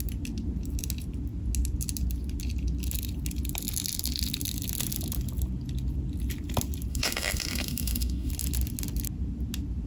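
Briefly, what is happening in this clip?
Fingernails picking at and breaking the granular, glittery crust of an L.O.L. Surprise capsule, giving scattered crunchy crackles.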